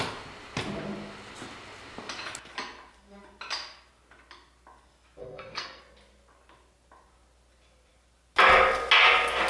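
Heavy steel welding-table outrigger knocking against the steel fixture table as it is fitted: a few faint knocks, then near the end four loud metallic clangs in quick succession, the last one ringing on.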